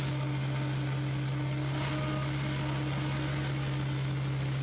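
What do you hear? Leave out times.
CAT mini excavator's diesel engine running steadily at working speed while the arm swings and dumps a load of stump roots into a truck bed. It is a constant, even drone.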